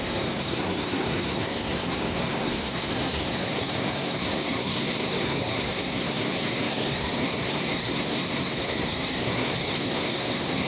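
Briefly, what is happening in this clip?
Steady rushing of flowing river water, an even hiss that never lets up.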